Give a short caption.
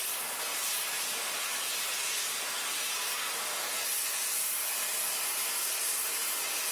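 Gas torch flame hissing steadily as it preheats a heavy aluminum section before TIG welding.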